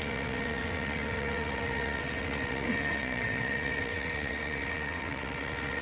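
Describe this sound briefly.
Truck-mounted loader crane's hydraulic pump whining steadily over the low drone of the truck engine: a loud, high hum made of several even tones.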